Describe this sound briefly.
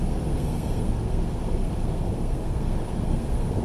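Steady road and engine noise inside a vehicle's cab at highway speed.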